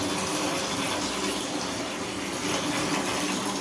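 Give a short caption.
Water from a shower hose pouring steadily into a plastic basin as it fills.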